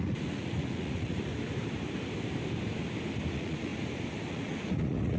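Wind buffeting the microphone over the steady hiss of ocean surf, with a louder rumble of wind about five seconds in.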